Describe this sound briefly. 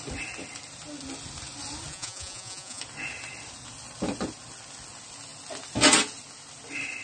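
Chicken thighs sizzling faintly on an electric grill, with a few knocks and clatters of a basting brush and metal tongs against the wire rack.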